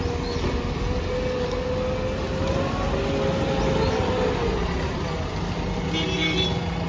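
JCB 3DX backhoe loader's diesel engine running as the machine moves off. A whine rises slightly and falls back in the middle, and there is a brief higher sound near the end.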